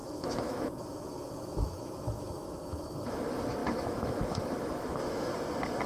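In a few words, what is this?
milling machine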